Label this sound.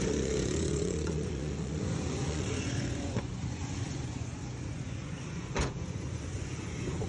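car hatch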